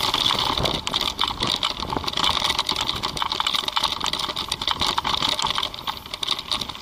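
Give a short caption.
Mountain bike riding over a rough dirt trail: a continuous faint, irregular rattle and crunch of tyres on gravel and the bike shaking.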